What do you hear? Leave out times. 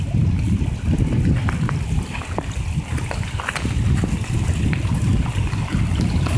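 Muddy stormwater rushing and splashing in a channel it is cutting through a gravel driveway.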